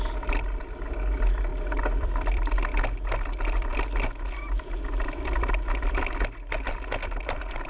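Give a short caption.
Continuous travel noise from a GoPro riding fast along a dirt trail: a heavy low rumble of wind and jolting, a steady mechanical drone, and frequent small rattles and clicks from the rough ground.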